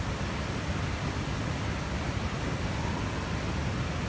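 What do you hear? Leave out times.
Large waterfall pouring onto a rocky road: a steady, even rush of falling water.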